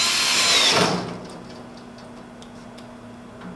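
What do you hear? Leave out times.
Cordless screwdriver driving Torx 30 screws into an enclosure sidewall.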